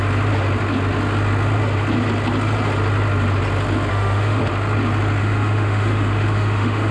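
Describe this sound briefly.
Farm tractor's diesel engine running steadily under way, heard from the driver's seat.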